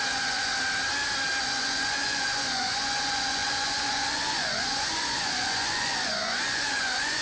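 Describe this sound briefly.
FPV drone's brushless motors and propellers whining, heard close from the camera on board. The pitch holds steady and dips and rises again several times as the throttle changes.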